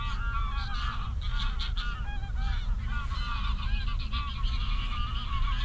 kekerdom, wild gooses
At a harvested field close o the dam. A large group of wild gooses, gathering and flying away.
international ambiences and topographic field recordings